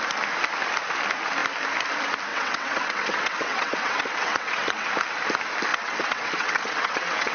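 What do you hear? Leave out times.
Concert audience applauding: dense, steady clapping from many hands.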